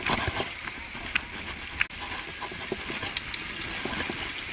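Riding noise picked up by a camera on a slowly moving bicycle: a steady rush of air and road noise with many scattered clicks and knocks from the bike, and a few brief high tones.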